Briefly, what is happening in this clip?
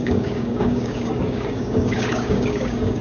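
Maytag wringer washer agitating a load of clothes in soapy water: continuous sloshing and splashing over the machine's steady hum.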